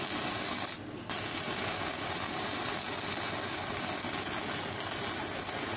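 Stick-welding arc from a Stanley Star-4000 mini DC inverter welder burning a 10-gauge electrode at full current: a steady crackle and sizzle. It drops out briefly about half a second in, then picks up again.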